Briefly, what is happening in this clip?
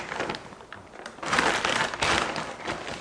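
Plastic bag of frozen blueberries rustling as it is handled, in spells.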